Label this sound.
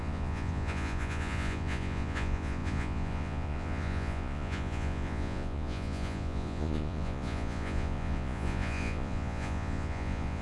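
heavy machinery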